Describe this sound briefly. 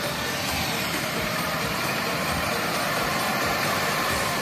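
A light truck loaded with logs drives past close by.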